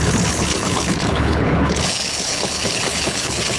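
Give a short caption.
Boat engine running steadily under a dense hiss of wind and water.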